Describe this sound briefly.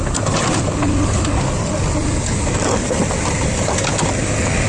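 JCB 3DX backhoe loader's diesel engine running steadily under hydraulic load.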